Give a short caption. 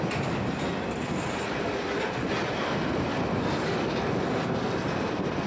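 Kansas City Southern freight cars rolling past on the rails with a steady clatter of wheels over the track.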